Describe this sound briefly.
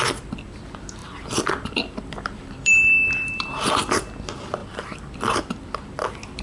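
Close-miked mouth sounds of a person eating soft KFC jelly and ice cream from a plastic spoon: irregular wet smacks, slurps and small clicks.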